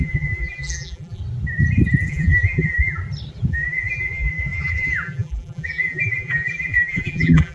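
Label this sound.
whistle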